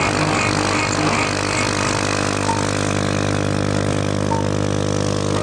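High-speed router spindle on a 6040 CNC machine running at 35,000 RPM while a TiAlN-coated end mill cuts 5 mm aluminium: a steady whine of several tones under a hiss of coolant spray. A higher pulsing cutting note, about two or three pulses a second, fades out about halfway through.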